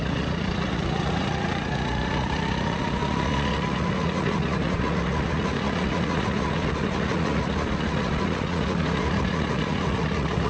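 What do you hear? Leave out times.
Go-kart running steadily on track, heard from the driver's seat.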